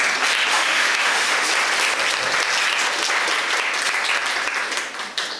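An audience clapping, a steady wash of applause that starts all at once and dies away near the end.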